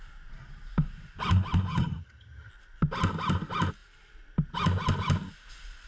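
Airsoft rifle firing three short bursts about a second and a half apart, each a quick run of shots lasting about half a second.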